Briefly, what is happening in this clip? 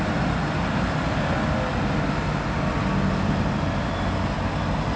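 Heavy diesel engines of a Claas Torion wheel loader and a Fendt tractor running while working.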